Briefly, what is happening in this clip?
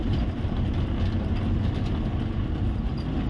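Steady engine and road noise heard from inside a moving APSRTC express bus.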